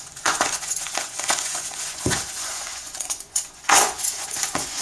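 Plastic bubble-wrap packaging crinkling and rustling as it is handled and pulled open, with scattered sharp crackles, the loudest one just before four seconds in.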